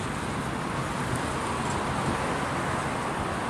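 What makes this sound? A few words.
freight train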